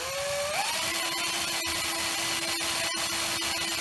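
Electric drill spinning a Smiths speedometer's drive cable for a bench test of the re-magnetised drive magnet. Its whine rises in pitch over the first second as it comes up to full speed, then holds steady.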